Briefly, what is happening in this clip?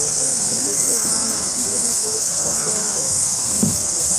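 Steady high-pitched chirring of an insect chorus.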